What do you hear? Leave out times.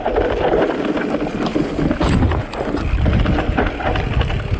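Giant Reign E+ electric mountain bike ridden over a dirt forest trail: tyres rolling over dirt and leaves, with irregular knocks and rattles from the bike over bumps and wind on the microphone.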